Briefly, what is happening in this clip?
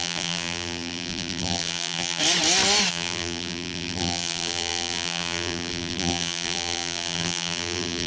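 Two-stroke chainsaw cutting into the base of a large tree trunk.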